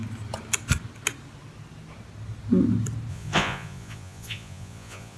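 Scattered light clicks and taps of a small round clear plastic candy jar with a ribbon-trimmed lid being picked up and handled.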